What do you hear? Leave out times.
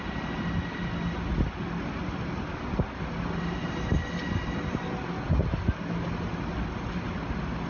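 Metro-North electric commuter train moving slowly along the track, a steady rumble and hum with a few sharp knocks of wheels over rail joints and switches.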